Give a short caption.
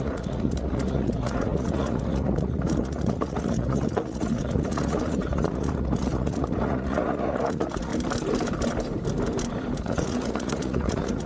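Mountain bike rolling fast down a rocky dirt trail: tyres crunching over loose stones and a constant clatter of chain and frame over the bumps, with heavy wind rumble on the microphone.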